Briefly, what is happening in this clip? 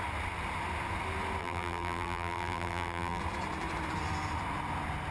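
125cc racing motorcycles at full throttle on a circuit. The engines climb in pitch and drop back again and again as the riders shift up through the gears.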